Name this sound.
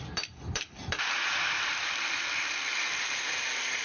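angle grinder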